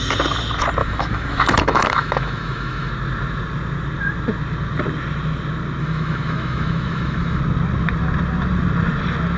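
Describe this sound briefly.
Fire engine's motor running steadily, pumping water to the hoseline.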